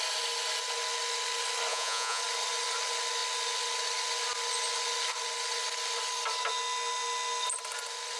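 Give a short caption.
Metal lathe running, turning and machining a welded steel rotavator hub shaft: a steady machine whine with the scrape of the cutting tool on the steel, broken by a few brief dropouts.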